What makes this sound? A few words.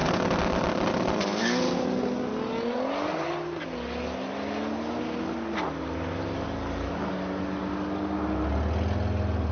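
race car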